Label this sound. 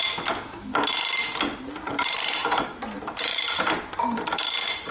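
ratchet wrench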